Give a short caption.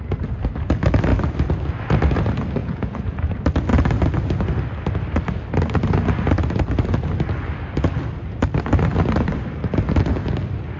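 Large aerial fireworks display.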